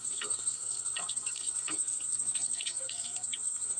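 A cricket trilling steadily in a rapid high pulse, with scattered crackles and pops of an eggplant cutlet frying in hot oil in a kadai.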